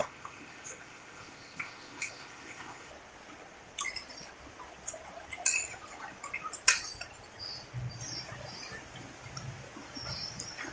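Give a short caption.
Close-up chewing of soft rice with tuna offal and roe, with scattered wet mouth clicks and lip smacks at irregular moments.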